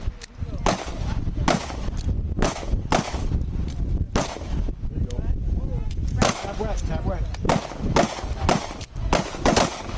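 Semi-automatic pistols firing on an outdoor range: an uneven string of sharp shots, about two a second.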